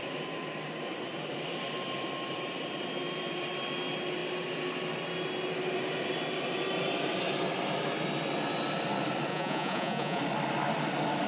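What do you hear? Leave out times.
Bell 206 JetRanger's Allison 250 turboshaft running on the ground with the rotor turning: a high turbine whine over a lower steady hum.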